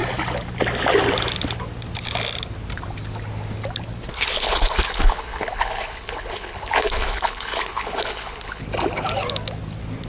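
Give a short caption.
Irregular splashing and sloshing as a hooked peacock bass thrashes at the surface on a fly line, with scuffs and handling noise, over a faint low steady hum.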